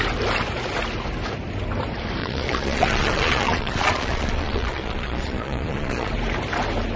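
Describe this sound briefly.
Wind buffeting the microphone over the rush of sea water along a boat's hull, with louder surges now and then; the strongest.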